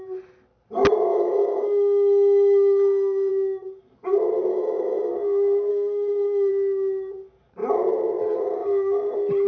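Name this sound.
dog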